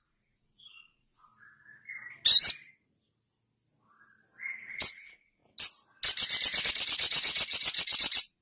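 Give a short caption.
Male olive-backed sunbird singing.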